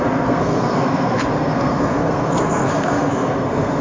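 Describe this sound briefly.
Boeing 787-8 airliner passing overhead on descent: a steady jet rumble with a low drone that slowly fades.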